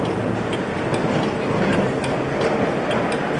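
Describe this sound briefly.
W class electric tram running along its track.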